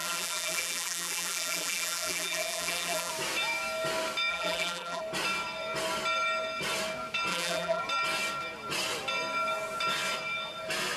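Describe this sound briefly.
Steam locomotive hissing loudly as steam blasts from its open cylinder cocks, with steady pulsing tones beneath.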